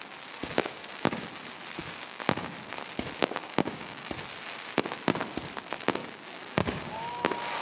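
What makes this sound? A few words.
fireworks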